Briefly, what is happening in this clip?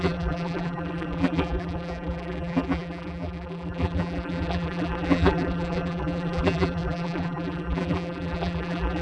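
HO-scale model train rolling past close by: a steady hum, with the wheels clicking over the rail joints and turnouts.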